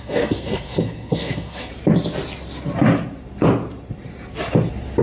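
Risen bread dough being turned out of a stainless-steel bowl by hand and handled on a floured board: a series of irregular soft thuds and knocks.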